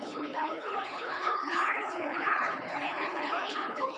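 Overlapping chatter of a group of children's voices talking at once, with no single voice standing out.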